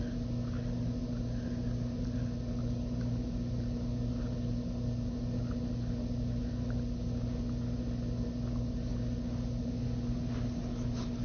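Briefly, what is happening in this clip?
A steady low mechanical hum from a running motor, with a few faint ticks and crunches from a Rottweiler puppy gnawing a carrot.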